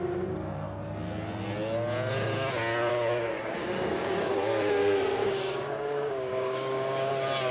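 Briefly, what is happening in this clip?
Racing engines of several 1000 cc superbikes at full speed.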